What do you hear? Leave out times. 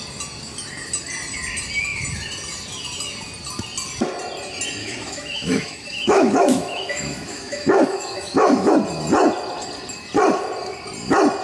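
Large livestock guardian dog barking at the flock's fence.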